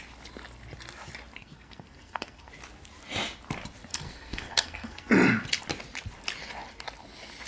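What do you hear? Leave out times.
Close-up mukbang eating sounds: wet chewing and lip smacking of spicy chicken biryani eaten by hand, many short mouth clicks.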